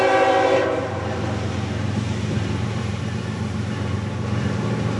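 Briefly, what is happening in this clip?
Horn of a Norfolk Southern GE ES44AC diesel locomotive sounding as the train approaches: a long, fainter blast early on.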